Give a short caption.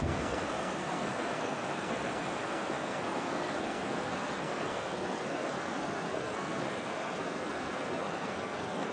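Creek water rushing over rocks in a steady, even roar.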